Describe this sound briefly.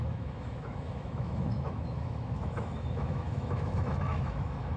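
Demolition machinery at work: a steady engine rumble with scattered metal clanks and knocks.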